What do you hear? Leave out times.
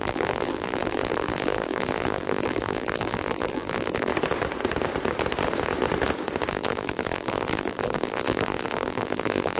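Fireworks show going off.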